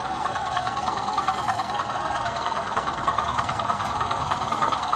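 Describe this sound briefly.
Sound-fitted OO gauge model InterCity 125 (HST) running past, its sound decoder playing the diesel power car's engine sound through the model's speaker.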